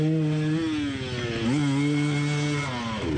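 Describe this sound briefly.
Enduro motorcycle engine revved hard and let off again and again.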